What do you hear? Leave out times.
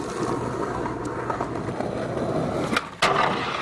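Skateboard wheels rolling on concrete, with sharp clacks of the board hitting the pavement.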